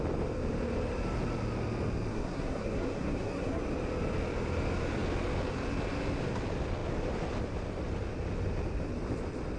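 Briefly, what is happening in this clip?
Motorcycle riding at steady road speed, heard from the rider's helmet: the engine runs under load, its pitch drifting up and down a little through the bends, under heavy wind rush on the microphone.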